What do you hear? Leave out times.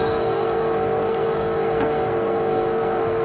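A steady hum with several pitches, with a few faint clinks of a steel spoon stirring in a small bowl.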